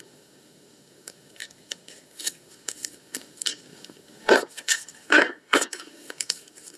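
Small folded paper slips being handled and unfolded by hand: a string of crisp rustles and crackles, loudest in a cluster a little past halfway.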